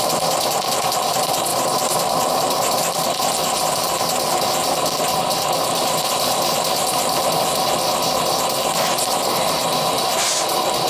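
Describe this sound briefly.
Steady hissing rush of steam venting from a small homemade boiler's pop-off valve, set at 10 psi and blowing because the boiler has reached that pressure, along with its burner.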